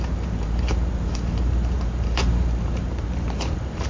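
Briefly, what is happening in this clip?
Hands handling and smoothing a small glossy magazine paper cutout on a journal page: scattered light clicks and taps.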